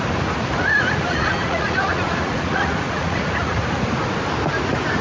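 Steady rush of water, with a few short warbling calls about half a second in and two sharp knocks near the end.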